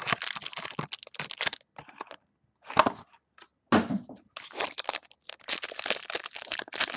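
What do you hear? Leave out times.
Foil wrappers of Topps Strata football card packs crinkling and tearing as they are opened by hand: irregular crackling.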